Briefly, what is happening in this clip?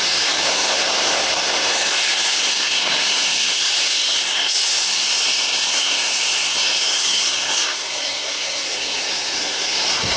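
Angle grinder at full speed cutting through a sheet of glass mosaic tiles: a steady high motor whine with the gritty grinding of the blade on glass.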